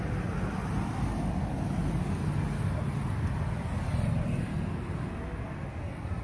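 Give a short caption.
Steady outdoor street noise dominated by a low rumble of traffic.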